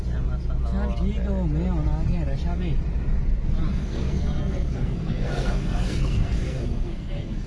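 Car driving on a city road, heard from inside the cabin as a steady low rumble of engine and road noise. A person's voice is heard over it twice, from about half a second in and again past the middle.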